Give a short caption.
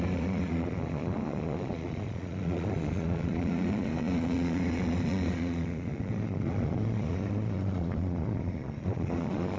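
Quad bike (ATV) engine running as it is ridden.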